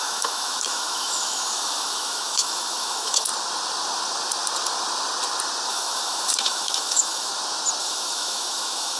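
Scattered sharp taps and clicks of a small bird moving and pecking on the wooden perches of a balcony feeder, heard about six times, over a steady hiss. There are a couple of faint, short high peeps near the end.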